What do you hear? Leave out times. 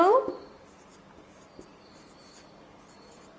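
Marker pen writing on a whiteboard: faint, squeaky scratching strokes as the letters are written.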